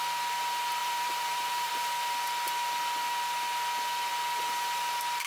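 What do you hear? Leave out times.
Steady hiss of rushing air with a steady high whine over it, like a small electric blower motor running, unchanging throughout.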